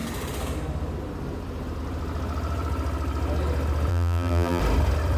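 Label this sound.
scooter engine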